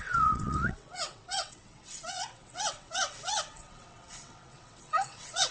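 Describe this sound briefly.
Rose-ringed (Indian ringneck) parakeet calling.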